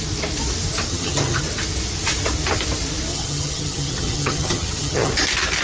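Light clicks and taps of metal tongs and utensils against steel food trays, over a steady low background rumble, with a burst of sharper clicks near the end.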